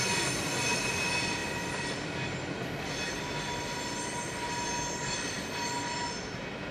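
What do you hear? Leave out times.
Empty freight gondola cars rolling through a curve, their wheels squealing against the rails over a steady rolling rumble.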